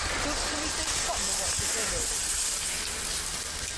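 Skis sliding over snow, a hiss that swells in the middle as a skier comes closer, over a low rumble of wind on the microphone.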